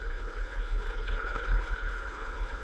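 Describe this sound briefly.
Electric indoor go-kart's motor whine, heard from the driver's seat.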